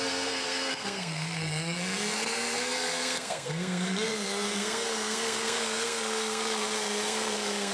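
The inline-six Cummins turbo-diesel of a 2012 Dodge Ram 4x4 pulling truck runs flat out under the heavy load of a pulling sled. The engine note sags and recovers once about one and a half seconds in, dips sharply and recovers about three and a half seconds in, then holds steady.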